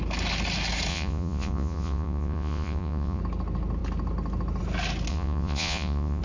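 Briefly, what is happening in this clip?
Steady low hum inside a car's cabin, with bursts of rustling, handling noise and chewing as food is eaten and a plastic soda bottle is handled.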